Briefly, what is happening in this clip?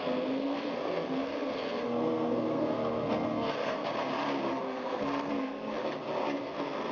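Petrol engine of an agria 7500 wood chipper running steadily at working speed. Its note dips and recovers a few times, as the engine takes load while chipping.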